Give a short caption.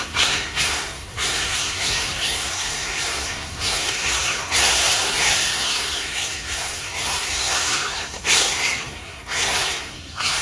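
Tamiya TT02 radio-controlled drift car running: its electric motor and gearbox whirring while the hard drift tyres slide and hiss on a smooth tile floor. The sound swells and breaks off many times as the throttle is worked through the drifts.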